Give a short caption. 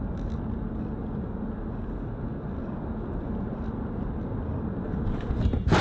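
Steady road and engine noise of a car driving, heard from inside its cabin.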